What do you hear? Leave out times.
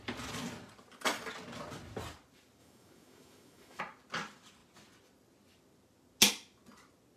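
Scattered knocks, clatters and scuffling of kitchen things being handled, as a bowl and a carton of eggs are fetched and set down on a countertop.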